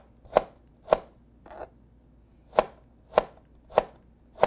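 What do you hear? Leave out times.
Knife slicing galangal root into thin matchstick strips on a plastic cutting board.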